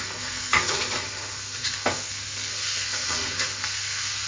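Raw chicken pieces sizzling in hot oil with browned onions in a metal kadhai, stirred with a metal spatula that scrapes and knocks against the pan several times over a steady frying hiss.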